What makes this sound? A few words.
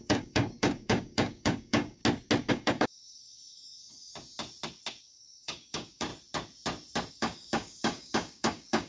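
hammer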